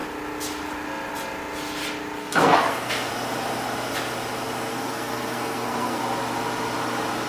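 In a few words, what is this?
milling machine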